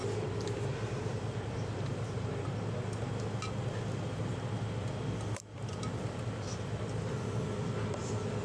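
A steady low hum with hiss. It is broken by one sharp click about five and a half seconds in, after which the sound drops out for a moment.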